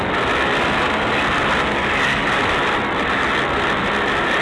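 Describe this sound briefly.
Onboard sound of a model airplane's motor and propeller in flight, under heavy wind rush on the microphone.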